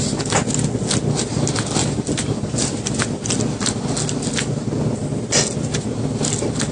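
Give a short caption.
Jack Russell terrier suckling on a Great Dane's fur as if nursing: faint, irregular wet clicks and smacks of her mouth, a few sharper ones standing out now and then.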